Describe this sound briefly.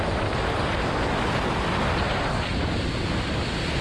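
Motorcycle ridden at speed, its engine under a loud rush of wind noise.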